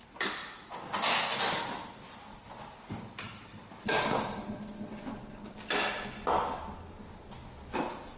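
Waste soundscape of sharp knocks and clatters at irregular intervals, each fading out in a ringing, reverberant tail; the loudest hits come about a second in, just after four seconds and around six seconds.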